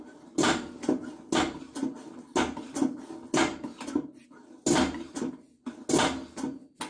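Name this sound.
stove pump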